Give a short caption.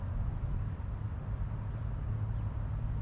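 Wind buffeting the microphone: a steady, uneven low rumble with a fainter hiss above it.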